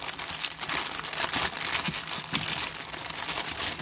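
Clear plastic packaging bag crinkling and rustling as hands open it and handle the spark plug wires inside, a steady run of small crackles.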